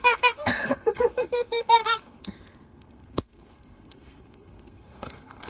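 A child laughing in a quick run of high-pitched giggles for about two seconds, followed by a single sharp click.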